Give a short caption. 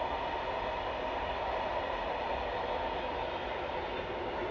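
Freight train led by a DE24000-class diesel-electric locomotive approaching and getting steadily louder.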